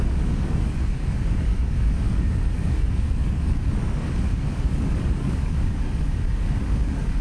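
Heavy wind rush buffeting the microphone of a Honda ADV 160 scooter ridden flat out, accelerating past 100 km/h into a strong headwind. The steady low rumble of the wind covers everything else.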